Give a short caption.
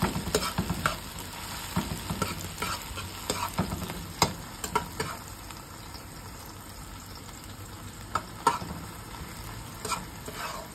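Sliced onion sizzling as it fries in oil in a metal pot, with a metal spoon stirring and clicking against the pot now and then.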